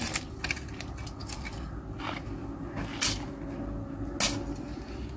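Firewood being broken up: three sharp cracks about a second apart in the second half.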